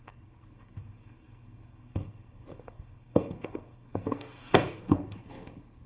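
Handling knocks and short scrapes on a wooden desk as an iPhone is set down on a rubber mat and its cardboard box is moved aside. There are several separate knocks, the loudest cluster about four and a half seconds in.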